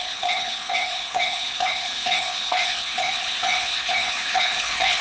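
Japanese railway level-crossing warning bell ringing steadily, about two clangs a second, as a freight train approaches. The train's hiss grows louder near the end.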